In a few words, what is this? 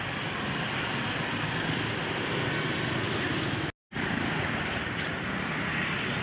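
traffic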